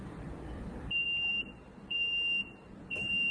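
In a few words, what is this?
buzzer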